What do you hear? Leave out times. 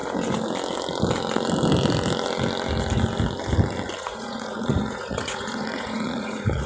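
Boat engine running steadily under way, with gusts of wind buffeting the microphone.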